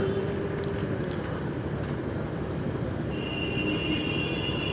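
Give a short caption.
Street traffic noise heard from a scooter waiting in a queue of cars, a steady rumble with several high, wavering tones that come and go.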